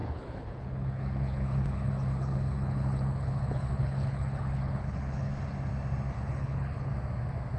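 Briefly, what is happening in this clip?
Steady low engine hum of vehicle traffic over a haze of outdoor background noise.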